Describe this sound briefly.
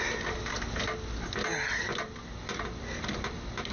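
Scattered metallic clicks and clinks of a screwdriver and wiring being handled in an air-conditioner condenser's electrical control panel, over a steady low rumble.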